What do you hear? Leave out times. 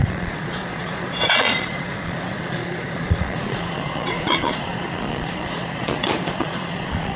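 Enamelled cooking pot, its metal ladle and lid clinking and knocking: a handful of separate knocks.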